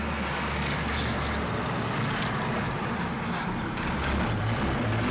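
A heavy lorry's diesel engine running as it drives across a dirt yard, its low note shifting a couple of times, with a broad rushing noise over it.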